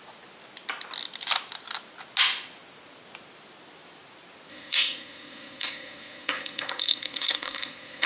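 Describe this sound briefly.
Minolta Hi-Matic 7s rangefinder's leaf shutter being cocked and fired by hand. There are five loud, sharp shutter clicks, with short rattling, ratcheting clicks of the film advance between them. This is a test of whether the shutter blades, just cleaned of sticking with lighter fluid, now move freely.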